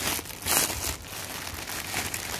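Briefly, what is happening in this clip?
Clear plastic wrapping on folded fabric packs crinkling and rustling as the packs are handled, a long run of irregular crackles.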